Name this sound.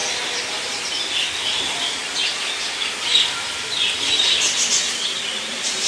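budgerigar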